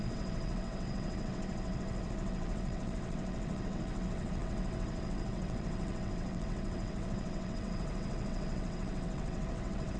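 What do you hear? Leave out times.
Helicopter in flight heard from inside the cabin: steady engine and rotor drone with a thin high whine on top.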